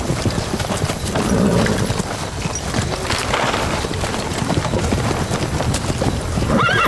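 Horses' hooves clip-clopping, many overlapping hoofbeats, with a short pitched call that rises and falls near the end.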